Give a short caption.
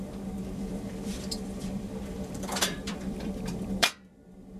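Wood fire crackling in a barrel stove over a steady low hum, with a few knocks as a cup is taken off the shelf.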